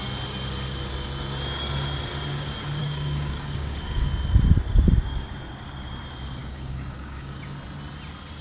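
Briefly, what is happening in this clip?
Esky Big Lama coaxial electric RC helicopter flying overhead: a high motor whine that shifts up and down in pitch with throttle, over a low rotor hum.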